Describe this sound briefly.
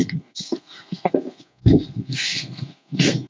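Long cardboard shipping box being handled and opened.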